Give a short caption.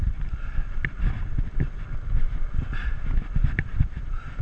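Framed Alaskan fat-tire mountain bike ridden over a dirt singletrack: a steady rumble of tyres and wind buffeting on the chest-mounted microphone.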